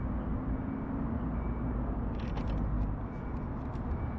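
Vintage tram giving a steady low rumble, with a faint hum that fades out about a second in and a few light clicks and rattles a little past halfway.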